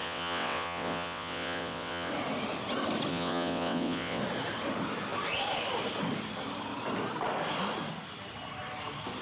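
Radio-controlled monster trucks racing across a concrete floor: motors whining and rising and falling in pitch a few times over a steady hiss of running gear and tyres.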